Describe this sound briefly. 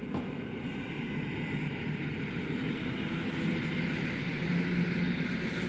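Two coupled EN57 electric multiple units run past, with wheels on the rails and traction motors running.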